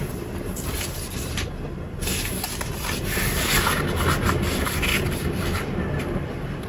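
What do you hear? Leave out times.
Sheet of origami paper being handled and folded by hand: soft rustling and sliding of paper.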